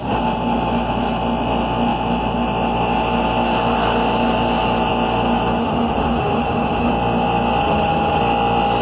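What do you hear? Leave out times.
Airbrush spraying paint.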